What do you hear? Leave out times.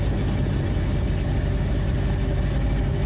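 1979 Chevrolet Malibu's 355 Vortec V8, with a T56 six-speed manual, heard from inside the cabin: it runs at a steady cruise under a low drone.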